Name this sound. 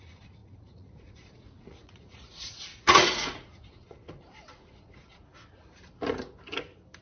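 metal tools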